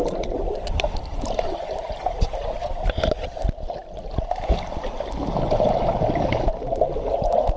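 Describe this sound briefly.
Muffled water churning and bubbling, heard from underwater, with a heavy low rumble and scattered faint clicks.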